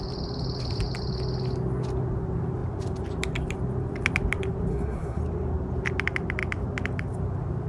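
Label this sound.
hazelnut shell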